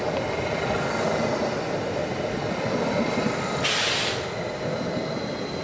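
Passenger multiple-unit train rolling past at close range: steady wheel-on-rail rumble under a thin, steady high whine. There is a short hiss about three and a half seconds in, and the sound eases slightly as the last car goes by.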